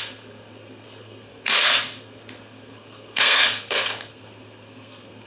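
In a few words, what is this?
airsoft pistol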